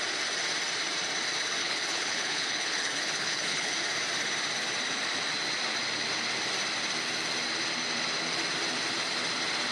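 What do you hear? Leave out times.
An ATR 42-500's Pratt & Whitney PW127E turboprop engines running on the apron: a steady loud whine.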